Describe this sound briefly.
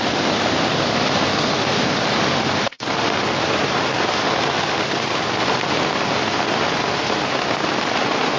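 Steady rush of heavy rain and muddy floodwater running over a road.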